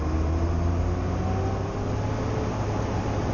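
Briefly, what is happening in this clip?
Fire engine accelerating on a wet road, heard from the cab.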